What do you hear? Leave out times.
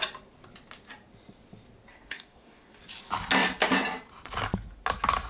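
Steel tools and machine parts being handled and set down at a milling machine as the drill bit and workholding setup are taken apart: irregular clinks and clatters.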